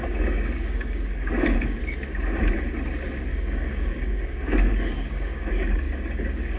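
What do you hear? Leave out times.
Motorboat under way: a steady low engine rumble under the churning rush of its wake, with wind buffeting the microphone in irregular gusts.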